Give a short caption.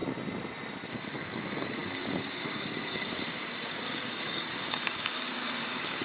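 Stadler FLIRT electric multiple unit running past along the platform, two units coupled, with a steady high electric whine from its traction equipment over the rolling noise of the wheels. A few light clicks come from the wheels on the track.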